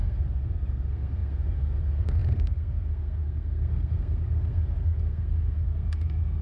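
Steady low rumble of a car driving, with a few light clicks about two seconds in and again near the end.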